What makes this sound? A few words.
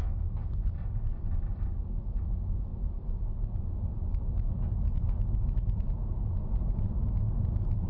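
car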